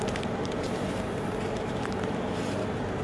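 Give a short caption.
Crisp meringue crust crackling as a piping nozzle presses and drags over it while whipped cream is piped on: scattered small clicks and crunches over a steady hum.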